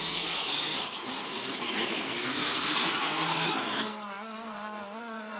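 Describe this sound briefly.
Thai longtail racing boat engines. A wavering engine note is broken by a sudden loud bang.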